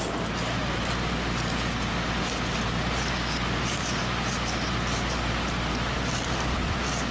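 A thin wooden stick scraping and digging through dry, gravelly soil: irregular gritty scratches as loose earth and small stones are raked aside.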